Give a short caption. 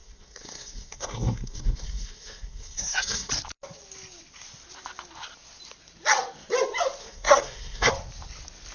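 English Cocker and Labrador puppies yapping in play.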